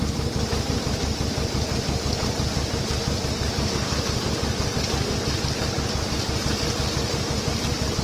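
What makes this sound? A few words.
boat engine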